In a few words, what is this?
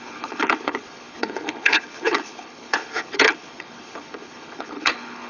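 record player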